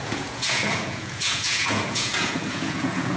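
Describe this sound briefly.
Vertical form-fill-seal pouch packing machine running.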